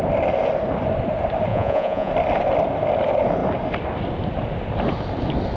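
Worn wheels rolling over pavement: a low rumble with a steady whir that fades about three and a half seconds in, and wind on the microphone.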